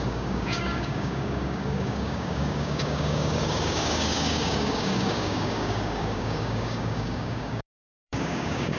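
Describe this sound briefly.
Road traffic on a multi-lane city road: cars and buses running past in a steady roar of engines and tyres with a low hum.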